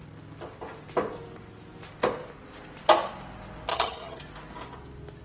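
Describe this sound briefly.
Metal knocks and clunks of a Honda Super Cub C50 engine being worked into its frame mounts while the mounting bolt is pushed through the hanger. About a dozen irregular knocks.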